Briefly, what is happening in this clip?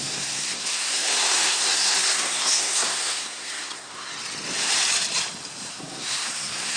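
Dry fallen leaves rustling and crunching in repeated surges as a small RC monster truck ploughs through them, with wind noise on the microphone.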